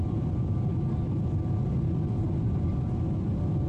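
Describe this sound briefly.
Steady cabin noise inside a Boeing 777-300ER on approach: the drone of its GE90 engines and the airflow, a low rumble with a few faint steady tones over it.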